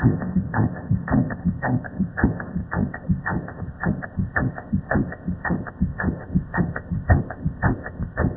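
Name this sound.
toy steam engine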